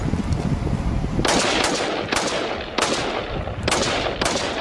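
Six shots from an AR-15-style rifle in 5.56, fired at an uneven pace about half a second to a second apart, each with a short ringing tail.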